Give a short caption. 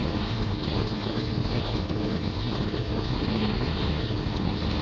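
Heavy rain beating on a moving car, heard from inside the cabin, mixed with the hiss of tyres on the flooded road.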